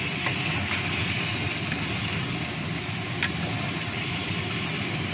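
Boiled chicken pieces frying in a wok with sautéed spice paste, giving a steady sizzle as they are stirred with a wooden spatula. The spatula knocks against the pan a couple of times.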